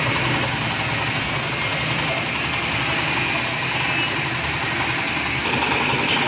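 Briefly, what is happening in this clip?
Engine-driven stainless steel sago-trunk grating machine running under load as split sago trunk pieces are pushed against its spinning grater drum: a steady mechanical noise with a high, slightly wavering whine.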